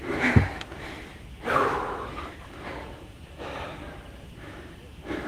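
A hiker breathing hard from the effort of a steep climb, four loud breaths roughly every one and a half seconds, the second the loudest.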